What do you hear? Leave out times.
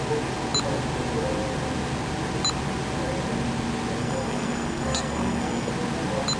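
Nikon Coolpix S230 touchscreen camera giving its operation beeps as menu items are tapped: four short, high beeps at uneven intervals, over a faint steady hum.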